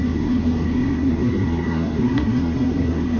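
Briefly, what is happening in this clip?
Airliner cabin noise during the approach: engines and rushing air running steadily, with a constant low hum and a faint high tone.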